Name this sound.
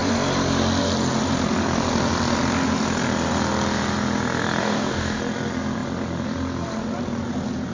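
kart engine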